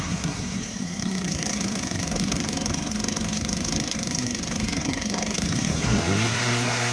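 1960 Evinrude Fastwin 18 hp two-cylinder two-stroke outboard running in a test barrel in forward gear, its propeller churning the water. The revs drop away at the start, rise again about five and a half seconds in, and ease back near the end.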